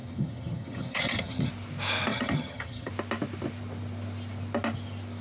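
Paintbrush working paint on a hard palette: a quick cluster of clicks about half a second in, a short scraping swish, then scattered light taps and a last click near the end. A faint steady hum runs underneath.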